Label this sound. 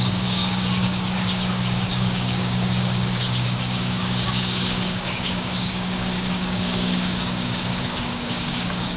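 insects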